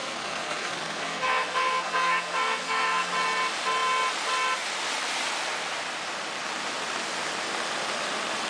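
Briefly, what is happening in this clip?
Cars and trucks driving through a flooded street, a steady wash of water spray and tyre noise that swells as vehicles pass close.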